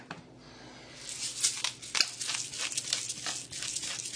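Salt being shaken from a container into a blender jar of potatoes: a gritty, crackling rattle of quick shakes that starts about a second in.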